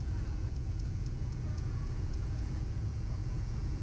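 Cabin noise of a Boeing 767-300 rolling on the ground after landing: a steady, loud low rumble from the wheels on the tarmac and the Rolls-Royce engines, with faint irregular high ticks over it.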